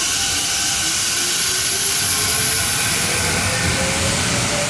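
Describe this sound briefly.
Sanyo 6000 series train's Mitsubishi IGBT VVVF inverter and traction motors accelerating.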